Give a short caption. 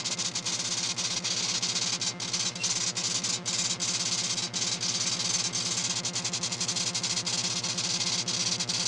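Steady hum and hiss of a computer room's machinery: reel-to-reel tape drives and cooling fans running without letup.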